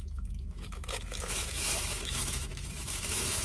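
Crisp crackling and crunching of a bite into the crumb-coated fried crust of a Korean mozzarella corn dog, growing denser and louder from about one and a half seconds in.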